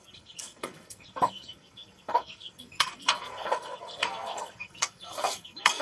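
Chickens clucking, more busily in the second half, over sharp clinks of a metal ladle knocking and scraping in a metal cooking pot as it is stirred.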